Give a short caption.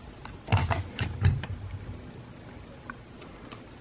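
Light clicks and knocks from hands handling the metal housing and field core of a Singer 101 sewing machine's potted motor.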